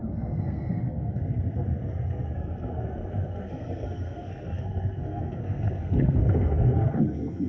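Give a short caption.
Scuba diving heard through an underwater camera: a muffled, steady rumble of regulator breathing and exhaled bubbles.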